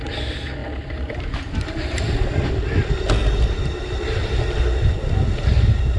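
Wind buffeting the microphone of a camera riding along on a moving bicycle, a low steady rumble that grows louder from about one and a half seconds in, with a few faint clicks.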